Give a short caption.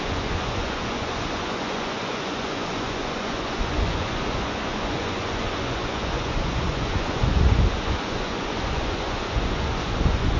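Steady roar of breaking ocean surf, with wind buffeting the microphone in irregular low gusts.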